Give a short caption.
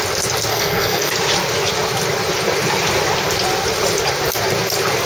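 Water trickling and dripping from a wet landing net holding a large catfish.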